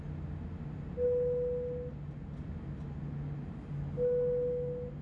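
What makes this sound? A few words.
cabin chime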